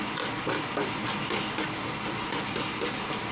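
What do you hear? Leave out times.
A mixing stick scraping and tapping against a thin aluminium foil pie tin as two-part epoxy bedding compound (Acraglas Gel resin and hardener) is stirred together. The clicks come irregularly, in quick clusters, over a steady low hum.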